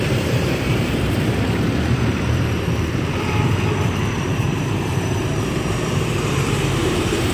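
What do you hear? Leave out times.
Steady street traffic noise: cars and motorcycles passing on a busy road, an even rumble of engines and tyres. It starts abruptly after a brief silence.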